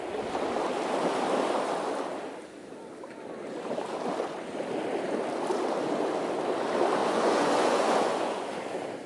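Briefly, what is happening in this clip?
Small sea waves breaking and washing up a sandy beach.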